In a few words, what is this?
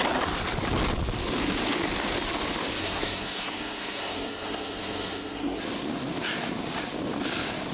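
wind noise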